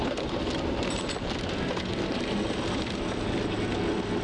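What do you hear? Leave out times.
Off-road 4x4's engine running steadily, heard from inside the cab, with muddy water spraying against the body and windscreen as it drives through flooded mud.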